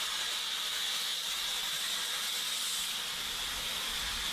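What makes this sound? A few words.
steam locomotive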